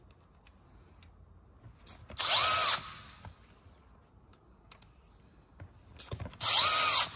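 Cordless drill driving screws through a steel conveyor-belt joint clip into the belt: two short runs of about half a second each, the motor's pitch climbing, holding and dropping away each time. Light clicks between the runs as screws are handled.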